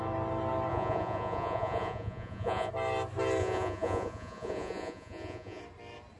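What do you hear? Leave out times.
Diesel locomotive air horn sounding a chord.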